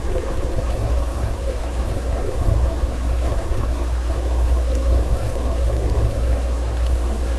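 Steady machine hum: a 2018 Mac mini's cooling fan running under benchmark load, with a strong low drone and a faint steady whine above it.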